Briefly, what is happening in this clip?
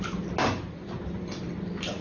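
Light knocks and clinks of a cup and dishes on a metal serving tray.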